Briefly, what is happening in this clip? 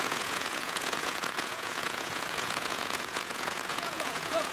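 Rain falling steadily: a dense, even crackle of drops that goes on without a break.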